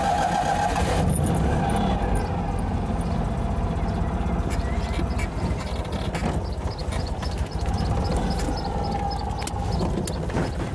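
Citroën 2CV's freshly fitted air-cooled flat-twin engine running as the car drives off, its note rising and falling.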